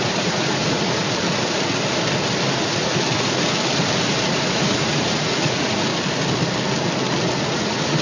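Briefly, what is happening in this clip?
Sleet and hail pelting the roof and windshield of a moving car, heard from inside as a dense, steady patter over the car's road noise.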